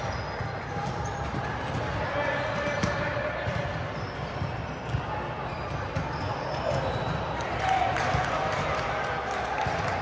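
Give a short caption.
Volleyball gym hubbub in a large, echoing hall: players' voices and chatter with scattered thumps of balls on hands and the hardwood floor.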